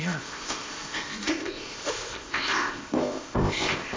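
Sharp knocks and then low thuds from a heavy door being handled and pushed open, with brief voices in between.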